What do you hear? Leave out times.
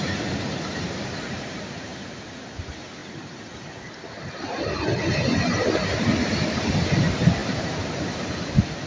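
Sea surf breaking on a pebble beach and against boulders, washing up and drawing back.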